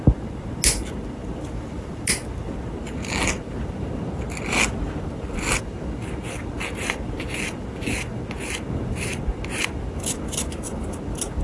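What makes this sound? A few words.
side cutters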